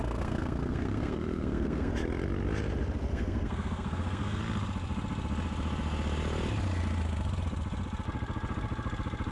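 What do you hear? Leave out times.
Kawasaki KLE 500 parallel-twin dual-sport motorcycle engine running under way on a dirt track.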